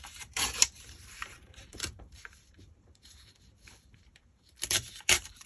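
Paper strips torn along the edge of a clear plastic ruler: a few short ripping sounds with some rubbing between them, the loudest right at the start, just before half a second in, and about four and a half seconds in.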